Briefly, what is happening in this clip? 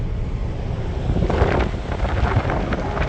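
Wind buffeting the microphone over the low rumble of a vehicle driving along a sand beach.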